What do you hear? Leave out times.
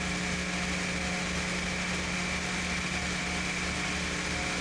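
Steady, unchanging mechanical hum over a constant hiss, with a low pulsing drone and a faint high whine held throughout.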